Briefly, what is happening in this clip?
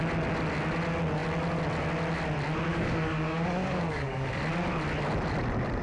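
Blade 350QX quadcopter's four brushless motors and propellers, heard close up from the drone itself: a loud steady hum whose pitch wavers up and down with the throttle as it flies low.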